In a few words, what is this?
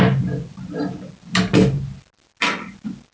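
plastic toy pieces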